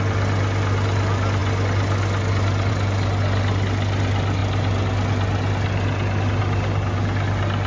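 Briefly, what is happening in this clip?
Reinforce P-990 multicrop thresher running steadily while threshing mustard, driven by a Massey Ferguson diesel tractor working under load. The result is a loud, even machine drone with a strong low hum that does not change.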